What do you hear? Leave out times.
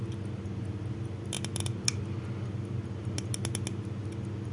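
Short bursts of rapid, small clicks from a Soviet Serkisof pocket watch being handled, about ten bursts, over a steady low hum.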